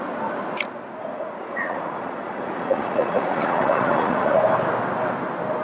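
Steady outdoor rushing noise with faint distant voices, and a few short honking calls from geese near the end.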